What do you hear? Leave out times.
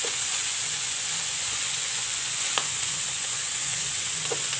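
Fresh fenugreek leaves and potato pieces sizzling in a hot oiled wok as they are stirred with a metal spatula: a steady frying hiss with a few light clicks of the spatula against the pan.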